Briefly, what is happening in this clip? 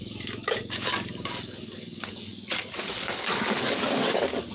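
Bamboo poles knocking and clattering against the roof frame as they are handled.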